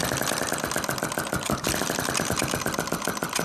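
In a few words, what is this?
model engine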